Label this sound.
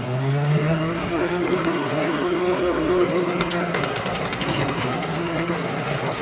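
microwave oven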